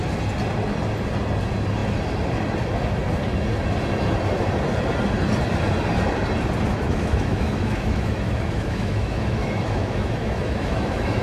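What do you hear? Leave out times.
Empty steel open-top hopper cars of a CSX rock train rolling steadily past, wheels clattering over the rails with a continuous low rumble.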